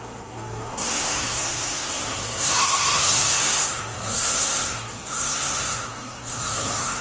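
R32 subway train's air brakes hissing as it comes to a stop: a long hiss starts about a second in and is loudest around three seconds in, then three shorter hisses follow about a second apart, over a low steady hum.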